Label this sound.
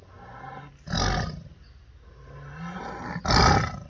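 tiger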